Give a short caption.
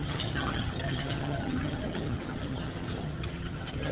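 Busy pedestrian street ambience: background chatter of several passers-by, none close, over a low steady rumble, with scattered footsteps and clicks on the cobbles.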